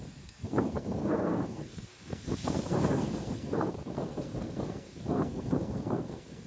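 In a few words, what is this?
wind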